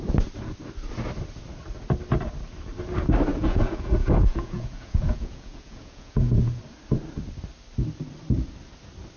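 Irregular wooden knocks and thumps, about a dozen, as a long strip of wood is handled and set against a plywood cabinet case. The loudest knock comes about four seconds in.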